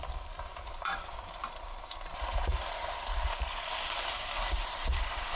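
Soaked miyeok seaweed and dried mussels stir-frying in sesame oil in a pot, sizzling, louder from about halfway through, as a wooden spoon stirs and knocks against the pot. A sharp clink about half a second in.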